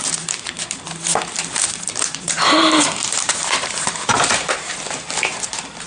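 A small gift pouch being opened and handled: packaging crinkling and rustling, with scattered light crackles and clicks.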